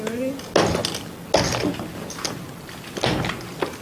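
A few sharp clicks and taps on a poker table as the dealer taps the felt and turns the river card, three of them standing out, with a brief faint murmur of a voice at the start.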